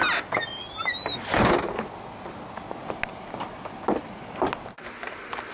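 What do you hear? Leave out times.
Footsteps knocking on a wooden deck, a handful of separate steps, over a background of high chirps and a steady high insect buzz.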